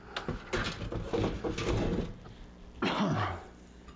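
A solid PC case side panel being set down and handled, giving a run of knocks and scrapes over the first two seconds, followed by a single cough about three seconds in.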